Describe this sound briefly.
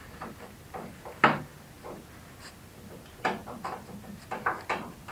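Irregular clicks and light knocks of hand tools and parts being handled while a battery is being removed, about fifteen sharp taps.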